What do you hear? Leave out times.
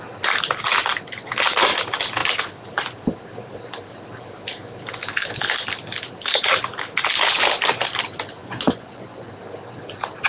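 A stack of Topps Strata football trading cards being shuffled and flipped through by hand: irregular clusters of quick papery swishes and flicks, with short pauses between clusters.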